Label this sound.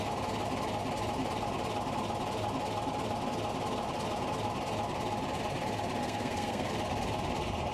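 boat engine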